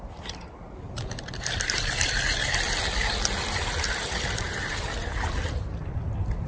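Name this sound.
fish splashing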